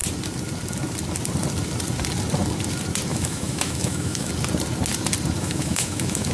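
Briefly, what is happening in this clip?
Split-wood campfire burning, crackling with frequent irregular sharp pops and snaps over a low, even rush of flame.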